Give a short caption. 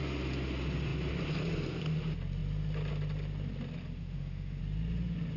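Jeep Cherokee XJ engine running at low revs as the 4x4 crawls over rock ledges, the engine note rising and falling with the throttle. A few knocks and scrapes of tyres and underbody on rock.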